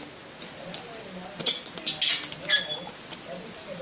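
A handful of short, high, scratchy squeaks and scrapes clustered a couple of seconds in: a pen working against the thin aluminium of a soda can, with small handling noises of the can.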